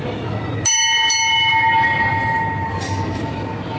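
Hanging brass temple bell struck twice by hand, about half a second apart. It rings on with a clear, several-toned ring that fades over the next two seconds or so.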